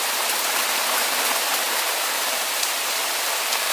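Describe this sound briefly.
Steady rain falling: an even hiss with a fine patter of drops, bright and without low rumble, unchanging throughout.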